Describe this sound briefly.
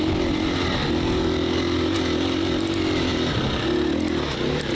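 Engine of a KTM 350 EXC-F, a single-cylinder four-stroke enduro bike, running continuously under load, its revs rising and falling as the throttle is worked.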